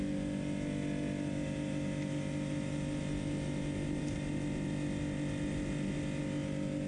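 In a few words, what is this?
motor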